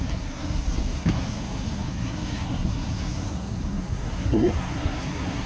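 Ocean surf breaking on the beach with wind buffeting the microphone, a steady rush.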